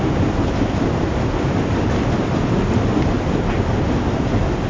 Stifsbäckerei St Peter, Salzburg, Österreich - Wasser Energie
Salzburg, Austria, April 2007